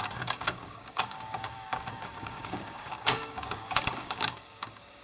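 Tape-loading mechanism of a worn Sony SLV-400 VCR running, with a faint motor whine and irregular clicks and clatter from its gears and cams, as a finger pushes the loading wheel round. The loading belt is worn and slipping, so the mechanism cannot load the tape alone. The clicking thins out near the end.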